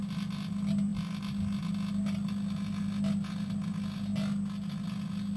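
A Sharp microwave oven runs with a steady electrical hum while the metal load inside arcs and burns. The arcing gives a continuous crackling hiss with irregular sharp snaps.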